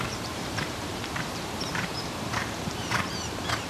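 Hoofbeats of a ridden Australian Stock Horse gelding moving on arena sand, a regular beat about every 0.6 s, with small birds chirping.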